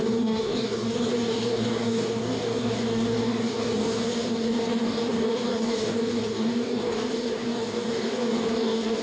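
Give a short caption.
A colony of honeybees buzzing on a hive frame: a steady, even hum with a clear low pitch.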